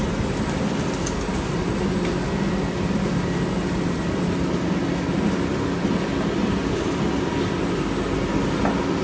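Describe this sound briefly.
Roll-to-roll embossing machine for 3D lens and hologram PET film running steadily, its rollers turning as the film feeds through: a continuous mechanical drone with a low hum and a faint high whine.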